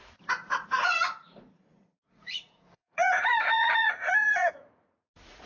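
Chickens: a few short clucks, then a rooster crowing once, a long crow in several joined parts a little past halfway.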